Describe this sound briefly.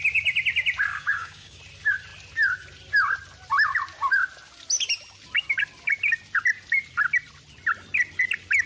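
Songbirds singing, from a combined recording of white-rumped shama, wambi and yellow-vented bulbul.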